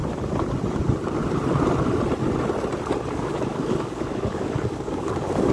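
Wind blowing across a phone's microphone in open country: a steady, rough rumble without any clear rhythm or tone.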